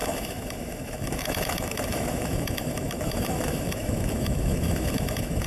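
Mountain bike rolling fast down a dirt trail, heard from a camera on the rider: a steady low rumble of wind buffeting the microphone and tyres on the dirt. A short run of rapid clicking and rattling comes about one and a half seconds in.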